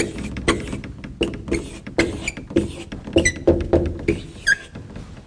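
Dry-wipe marker writing on a whiteboard: a run of short, irregular strokes and taps, with a couple of brief high squeaks near the end.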